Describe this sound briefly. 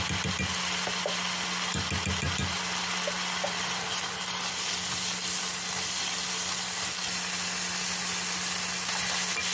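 Stir-fry cooking in a pan under a steady low hum.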